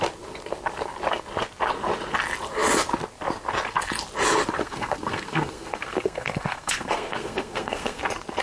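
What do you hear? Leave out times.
Close-miked eating of japchae, Korean stir-fried glass noodles with beef and vegetables.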